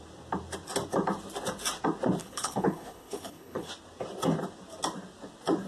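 Sharp hand chisel paring end grain and shavings from the bottom of a notch cut in a wooden table leg: a series of short, faint scraping strokes, roughly two a second.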